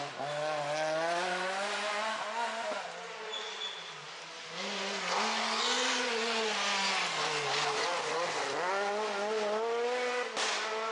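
Renault Clio rally cars passing at stage pace, engines revving hard, the pitch climbing and dropping again and again with gear changes and lifts for the corner. The sound eases about three and a half seconds in, then a louder pass comes through, and it switches abruptly to another pass near the end.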